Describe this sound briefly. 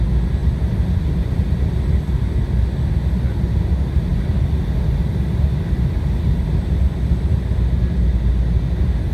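Steady cabin noise inside an Embraer 175 airliner on approach: a low rumble of airflow and its GE CF34 turbofan engines, with faint steady high whines over it.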